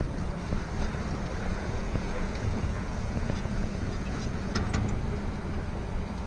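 Wind buffeting the helmet- or chest-mounted action camera's microphone while riding a gravel bike, with the tyres rolling on wet concrete. A few light clicks about five seconds in and a louder knock near the end.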